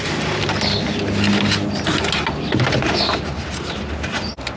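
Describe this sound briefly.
A quick run of sharp clicks from a hand crimping tool working on a wire terminal.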